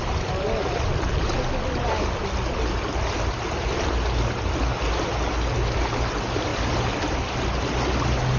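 Water swishing along the hull of a small electric boat under way, with a low steady hum that grows louder near the end.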